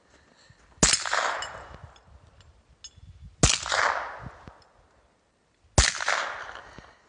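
Three single shots from a suppressed semi-automatic carbine, about two and a half seconds apart, each followed by a tail that dies away over about a second.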